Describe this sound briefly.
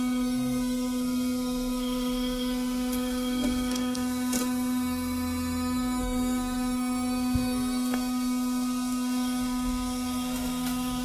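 Steady electrical hum, pitched with many even overtones, switching in abruptly and holding level throughout.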